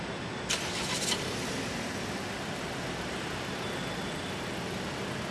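New Volvo S60 idling steadily: an even low hum with hiss. A short run of sharp clicks comes about half a second in.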